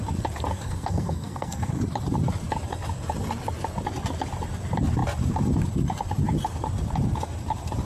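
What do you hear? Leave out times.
Horse's hooves clip-clopping on the road as it pulls an open carriage, over a steady low rumble.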